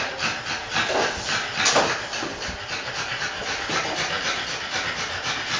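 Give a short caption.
French bulldog panting fast and steadily, a rapid run of hissing breaths.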